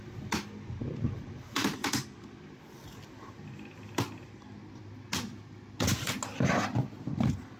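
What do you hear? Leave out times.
Plastic clips of an Acer laptop's bottom case snapping loose as the case is pried off: a series of sharp clicks, some single and some in quick clusters of two to four.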